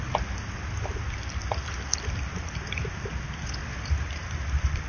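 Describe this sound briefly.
Outdoor ambience in wet weather: a steady low rumble and hiss with scattered light ticks and drips throughout.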